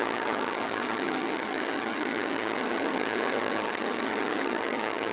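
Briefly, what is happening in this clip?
Steady rushing background noise, even in level, with faint steady tones that come and go.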